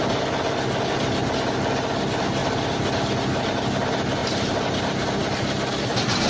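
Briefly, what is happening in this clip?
Tree root shredder running under load, grinding wood: a steady machine drone under a rattling, crunching grinding noise.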